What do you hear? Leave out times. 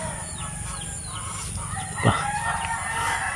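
Backyard native chickens clucking and a rooster crowing, with small birds chirping.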